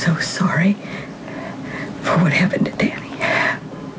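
A woman crying: breathy, broken sobs in short bursts at the start and again in the second half.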